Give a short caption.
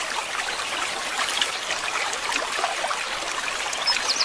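Stream water flowing and trickling steadily.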